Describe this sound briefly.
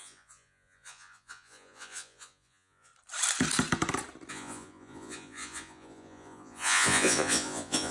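Two metal-wheeled Beyblade spinning tops whirring across a clear plastic stadium.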